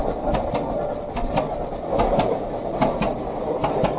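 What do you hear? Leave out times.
1913 Case 30-60 tractor's two-cylinder engine running.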